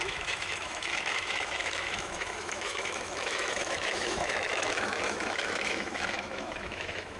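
Boeing 777-300ER's GE90 turbofan engines heard from the ground on final approach: a steady rushing jet roar that swells to its loudest about four seconds in.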